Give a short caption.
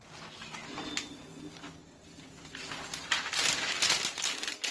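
Thin protective plastic film crinkling and rustling in irregular spells as hands peel it off and handle it on the face of an LCD TV panel.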